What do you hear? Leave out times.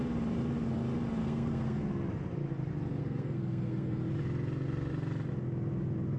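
Snowmobile engine running under way.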